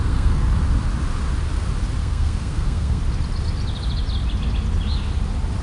haan, stadtpark, schilf, wind, hund
morgens im stadtpark, wind im schilf, ein hund bellt
soundmap nrw:
social ambiences, topographic fieldrecordings